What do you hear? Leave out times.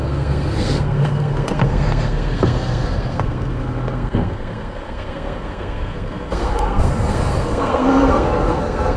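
Motorcycle engine running amid street traffic.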